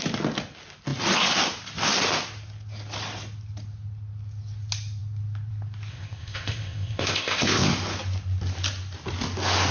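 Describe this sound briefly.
Packing tape on a cardboard carton being slit with a utility knife and torn, with cardboard flaps scraping and rustling as the box is opened, in a series of separate short strokes.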